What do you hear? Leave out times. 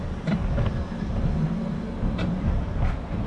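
Wind buffeting the microphone of a moving bicycle, heard as a gusty low rumble over city traffic noise.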